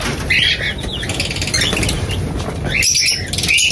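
Small caged birds in an aviary, such as lovebirds and cockatiels, chirping and squawking in short bursts, with some wing flapping.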